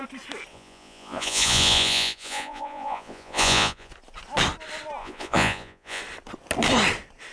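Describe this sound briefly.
Two riders grunting, gasping and breathing hard in short repeated bursts as they heave a fallen, fully loaded motorcycle back upright.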